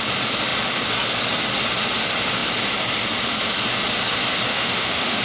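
Steady hiss of a hot air rework station blowing on a small surface-mount chip while the solder under it melts and the chip settles onto its pads.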